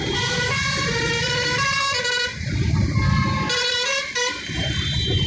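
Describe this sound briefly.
Vehicle horns honking in road traffic.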